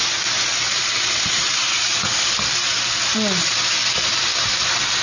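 Bok choy and mushrooms sizzling in a hot wok while a wooden spatula stirs them, a steady frying hiss with a few light clicks and scrapes of the spatula against the pan around the middle.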